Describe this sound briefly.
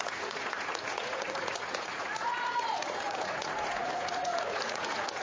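Audience applauding steadily.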